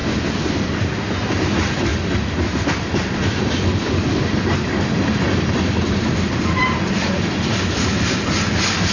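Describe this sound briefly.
Norfolk Southern H70 local freight train of covered hopper cars rolling steadily past.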